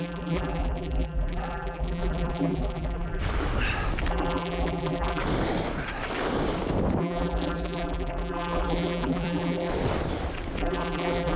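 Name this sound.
skis on snow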